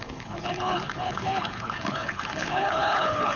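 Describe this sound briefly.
Several young male voices shouting short, high calls across a football pitch.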